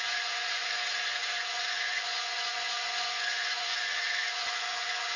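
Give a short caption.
Belt sander running while a metal piece is ground against its abrasive belt: a steady machine whine over a rasping hiss.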